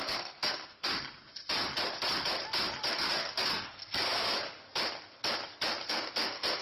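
AK-47 rifle fire: irregular single shots and short rapid bursts, about three very loud reports a second, with a longer burst about four seconds in.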